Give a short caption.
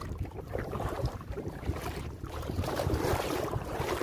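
Wind buffeting the microphone over shallow sea water.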